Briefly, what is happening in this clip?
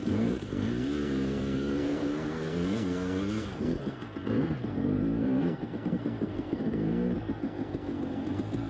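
Off-road motorcycle engine under way, its pitch repeatedly climbing and dropping as the throttle is opened and rolled off, with several quick rising sweeps through the revs.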